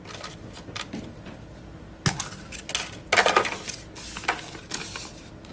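Plastic capsule eggs being handled in a clear plastic tub and one opened, then a paper slip unfolded: a string of light plastic clicks and paper rustles, the sharpest click about two and a half seconds in.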